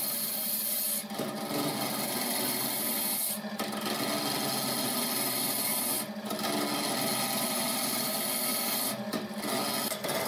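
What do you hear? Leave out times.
A wood lathe spinning a large wooden blank while a hand-held turning tool cuts into it.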